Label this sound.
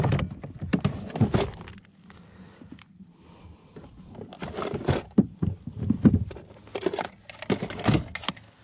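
fish handling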